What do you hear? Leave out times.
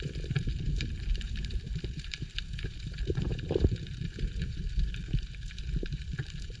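Muffled underwater rumble of water moving past the camera housing, with scattered small clicks.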